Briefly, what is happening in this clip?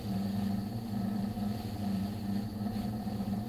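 Quadcopter drone's electric motors and propellers buzzing steadily in flight, picked up by the camera mounted on the drone.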